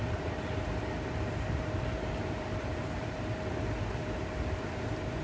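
Airliner cabin noise in flight: the jet engines and rushing air make a steady low rumble and hiss, with one constant hum running through it.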